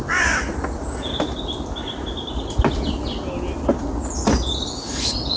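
About five sharp knocks and clunks from handling a fold-out table at the back of a small van, over a steady low rumble, with a bird chirping faintly in between.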